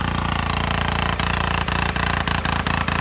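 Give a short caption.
Homemade aerosled driven by a single-cylinder two-stroke IZh Planeta motorcycle engine turning a pusher propeller, running as the sled moves over the ice. The engine's firing strokes come through plainly as it passes close.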